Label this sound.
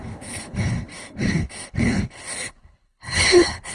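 breathing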